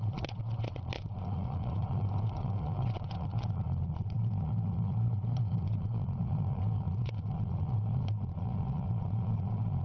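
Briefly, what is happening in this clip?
Steady rumble of a bicycle ride picked up by a camera mounted on the bike: road vibration and air rushing past the microphone, with a few sharp knocks from bumps in the lane.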